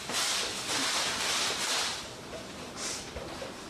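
A person breathing hard and quickly through the mouth, four or five short hissing breaths in a row, then a fainter one about three seconds in, a typical reaction to the burn of the extremely hot chip.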